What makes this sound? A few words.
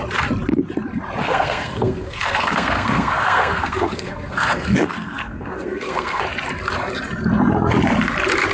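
water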